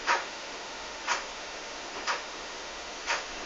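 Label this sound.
clock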